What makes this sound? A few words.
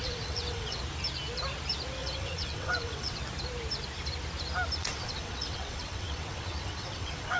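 goose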